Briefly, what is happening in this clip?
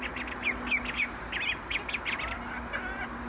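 Ducklings peeping.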